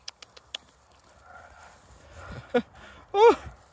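Two dogs in a tug-of-war over a stick in long grass: a few sharp clicks near the start, faint rustling, and a brief high-pitched cry that rises and then falls near the end.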